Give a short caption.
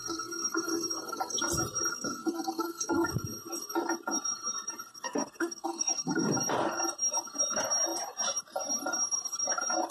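Hap40 steel knife blade stroking back and forth on a wet vitrified CBN waterstone, with water from a tap running into the sink. Short clicks and a few dull knocks come through.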